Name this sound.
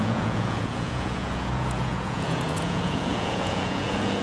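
traffic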